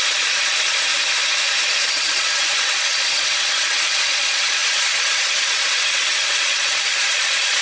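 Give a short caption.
Power-driven wire brush scouring rust off the steel mounting face of a car's rear spindle: a steady, high-pitched scrubbing.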